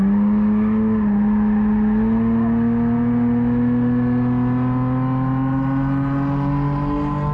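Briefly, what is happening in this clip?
Race car engine heard from inside the car at racing speed.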